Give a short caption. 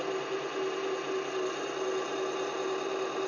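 SC2 mini lathe running forwards with a steady motor whine.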